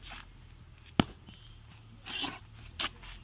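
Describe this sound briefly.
Taiji practice.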